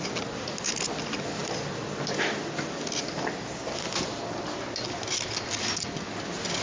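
Footsteps on a hard floor with irregular clicks and scuffs of handheld-camera handling noise, over a steady background hiss.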